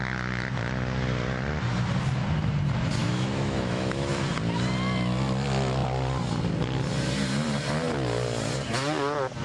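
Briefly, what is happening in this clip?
Youth racing quad (ATV) engines revving hard as riders pass along a dirt trail one after another, their pitch rising and falling over and over with the throttle and each pass, over a steady engine drone from quads further off.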